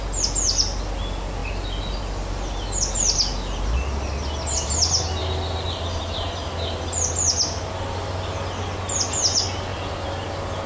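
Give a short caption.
Field recording of wild songbirds.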